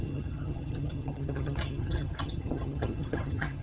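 A person chewing a bite of stir-fried steak: faint, with small scattered clicks of the mouth.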